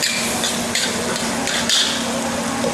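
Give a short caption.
Tomato and spice masala frying in ghee in a steel kadai, sizzling steadily, with clusters of short metallic clinks and scrapes at intervals and a steady low hum underneath.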